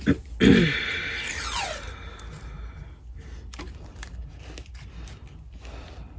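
Washi tape being pulled off its roll and torn, a noisy stroke lasting over a second that starts about half a second in after a few quick clicks, followed by fainter rustling and light clicks as it is handled on the diamond painting canvas.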